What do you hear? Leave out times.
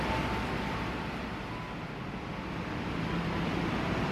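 Argo Lawu executive train's coaches rolling slowly along the platform and coming to a stop, a steady rumble of wheels and running gear with a few faint, brief squeals.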